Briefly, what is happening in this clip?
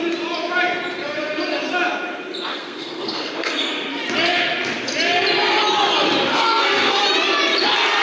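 Basketball bouncing on a hardwood gym floor, the knocks irregular and echoing in the hall.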